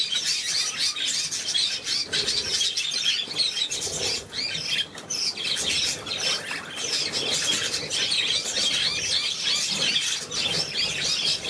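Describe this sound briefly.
A flock of caged budgerigars chattering continuously, a dense mix of many high warbling and chirping calls overlapping without a break.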